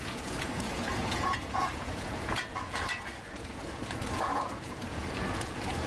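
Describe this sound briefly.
Oysters and egg batter sizzling in a wide pan of hot oil.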